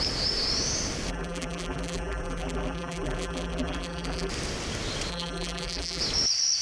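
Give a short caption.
Outdoor ambience.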